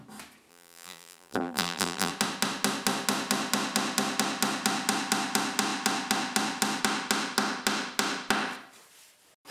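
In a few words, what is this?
hand saw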